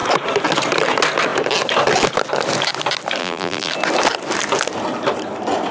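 Dense, irregular crackling, rustling and knocks close to the microphone, with a few sharper knocks about two and four seconds in.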